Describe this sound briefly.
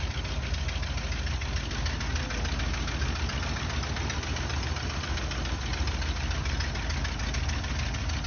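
International MV446 gasoline V8 in a 1978 Loadstar 1700 truck idling, running after its ignition points and distributor cap were cleaned.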